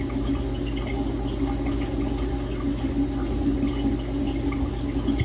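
Saltwater reef aquarium running: faint water trickling and dripping over a steady low hum.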